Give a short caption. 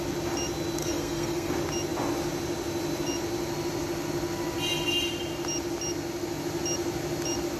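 Short high beeps from the Micro DNC device's keypad as its buttons are pressed, about nine at irregular intervals, over a steady electrical hum.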